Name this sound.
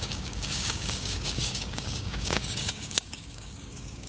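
frying pan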